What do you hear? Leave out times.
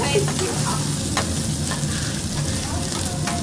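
Beef sizzling on a steel teppanyaki griddle while metal spatulas scrape and tap against the hot plate, with several sharp clicks.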